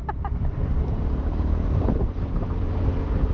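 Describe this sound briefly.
Small motorcycle engine running while riding.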